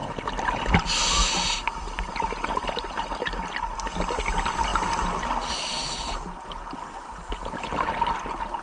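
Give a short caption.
Scuba breathing heard underwater through a regulator.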